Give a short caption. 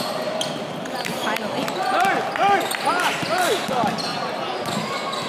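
Basketball bouncing on a hardwood court with short sneaker squeaks, over a steady murmur of players' and spectators' voices, echoing in a large sports hall.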